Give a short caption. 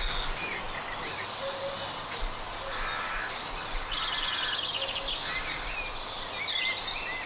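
Birdsong: small birds chirping and trilling.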